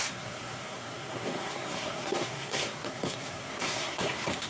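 Plastic compartment case of metal eyelets handled on a craft table: one sharp click just after the start, then scattered light taps and clicks.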